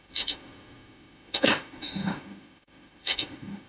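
Computer mouse clicks: three pairs of quick, sharp clicks about a second and a half apart, with near silence between.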